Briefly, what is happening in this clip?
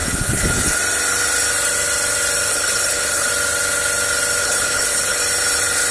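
Milking machine's electric vacuum pump running steadily, a continuous high whine over a hiss.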